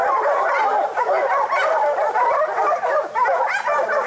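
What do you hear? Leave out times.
A pack of hunting hounds baying and barking at a bear they have treed. Many dogs are calling at once, loud and without a break.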